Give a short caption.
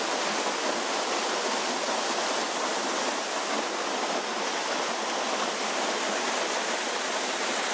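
Waterfall pouring over rock ledges into a plunge pool: a steady, loud rush of falling water.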